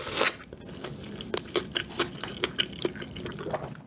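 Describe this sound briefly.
Close-miked chewing of chewy rice cakes and fish cake in a creamy sauce: wet mouth sounds with many small clicks.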